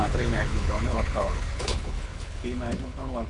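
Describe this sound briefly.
A man talking over the steady low hum of an opened microwave oven running under test.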